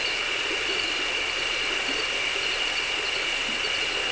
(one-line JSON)
{"title": "Pedernales River, TX, USA - Pedernales Riverbed", "date": "2015-10-03 21:45:00", "description": "Recorded with a Marantz PMD661 and a pair of DPA 4060s", "latitude": "30.30", "longitude": "-98.24", "altitude": "247", "timezone": "America/Chicago"}